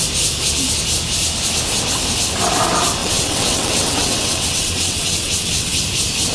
榕堤, Tamsui District 新北市 - Sound tide and Cicadas cry
Before typhoon, Sound tide, Cicadas cry
Zoom H2n MS+XY